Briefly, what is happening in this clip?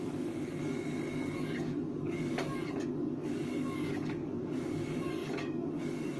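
Electric log-splitter forge press running: its motor and hydraulic pump hum steadily.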